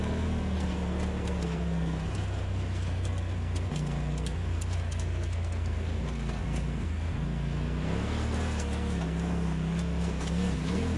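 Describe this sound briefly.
Off-road vehicle engine running while being ridden.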